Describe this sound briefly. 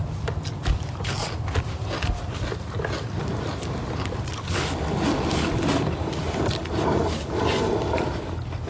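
Wet chewing and mouth clicks of someone eating raw salmon salad.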